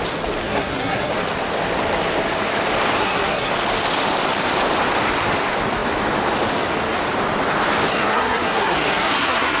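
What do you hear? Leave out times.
Runabout-style motorboat running fast through the water: a rushing wash of water and hull spray that grows steadily louder as it approaches.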